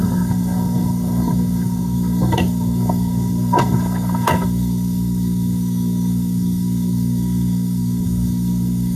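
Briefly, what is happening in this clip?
Turntable between sides of a 45 rpm single: a steady low electrical hum.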